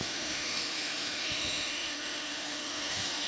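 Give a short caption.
Power miter saw running steadily with a high-pitched whine and hiss, its blade cutting through a piece of walnut stock.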